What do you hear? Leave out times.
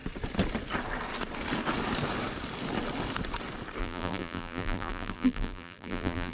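Mountain bike rolling fast down a leaf-covered dirt trail: tyres crackling through dry leaves and dirt, with the bike rattling over bumps and wind rumbling on the microphone.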